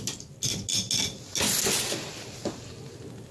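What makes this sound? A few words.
water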